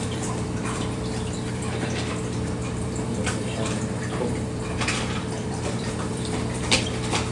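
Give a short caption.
Raccoon eating cat food from a bowl.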